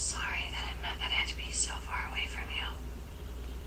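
A faint voice speaking in a whisper-like hush for about three seconds, over a steady low hum.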